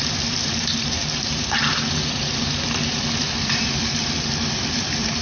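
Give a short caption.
Battered prawns deep-frying in hot oil in a pan: a steady sizzle with scattered sharp pops and crackles, over a steady low hum.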